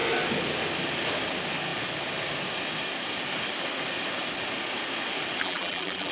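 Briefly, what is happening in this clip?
Welding turning roll running: its electric gear motors and worm gearboxes give a steady, even mechanical noise.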